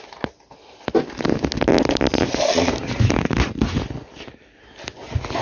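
Close rustling with a quick run of clicks and small knocks near the microphone, heaviest in the middle and fading off, with a shorter bit of rustling near the end.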